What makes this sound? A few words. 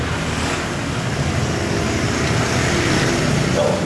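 road traffic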